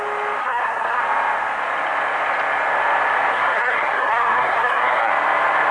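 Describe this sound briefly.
Sports car engine heard from inside the cabin on a track lap.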